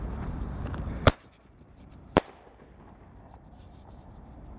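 A TNT artillery shell with comet tail climbs with a steady rushing noise. It bursts with a sharp bang about half a second in, and a second, fainter bang follows about a second later.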